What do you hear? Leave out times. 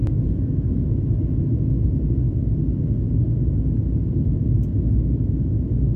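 Steady low rumble inside an airliner cabin: a Boeing 737-900's CFM56 turbofans and rushing airflow on final approach with flaps extended. The noise holds even throughout, with no touchdown thump.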